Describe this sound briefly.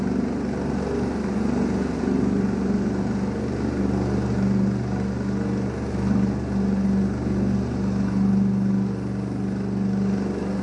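Rescue helicopter running: a steady, loud drone of rotor and turbine with a constant low pitch that wavers only slightly in level.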